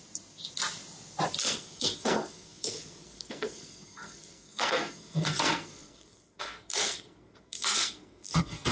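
Swallowing water in big gulps from a plastic water bottle: a string of short gulps about one or two a second, with brief pauses. A louder sound comes just before the end.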